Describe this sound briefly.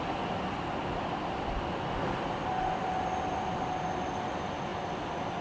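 Nagoya Municipal Subway 6050 series train running through the tunnel, heard from inside the car: a steady roar of wheels and tunnel.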